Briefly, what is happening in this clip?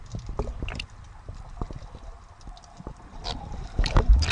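Underwater sound as picked up by a submerged camera: a dense crackle of short sharp clicks throughout.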